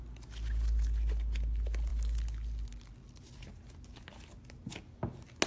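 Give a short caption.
Slime being poked, pressed and squeezed by hand, giving sharp pops and crackles at irregular intervals.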